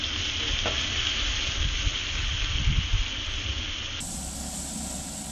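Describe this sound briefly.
T-bone steak sizzling in foaming butter in a cast-iron grill pan, over a low rumble.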